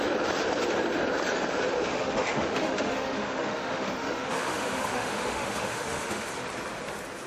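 A streetcar running along its rails in street traffic, with a steady rumble and a few faint clicks, getting quieter over the last few seconds as it moves away.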